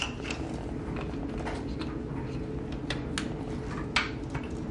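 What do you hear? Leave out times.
Steady hum of a clothes dryer running, with several sharp plastic clicks and taps as a MAF sensor wiring connector is handled and plugged back in.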